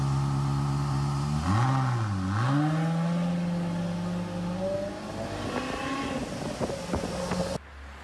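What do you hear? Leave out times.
Ferrari V8 sports car exhaust, very loud, running with a deep steady drone.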